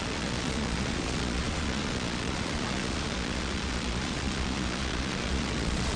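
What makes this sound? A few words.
waterfall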